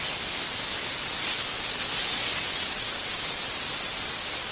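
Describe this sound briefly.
Shower water spraying, amplified into harsh clipped static. It is a steady, unbroken hiss at full loudness, with no pauses.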